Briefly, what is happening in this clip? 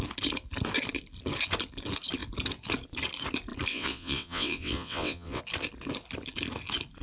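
Close-miked chewing of spicy braised abalone.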